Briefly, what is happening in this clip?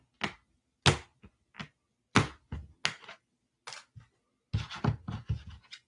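Irregular clicks, taps and short scraping rustles from handling trading cards and hard plastic top loaders, with a few sharper knocks against the table.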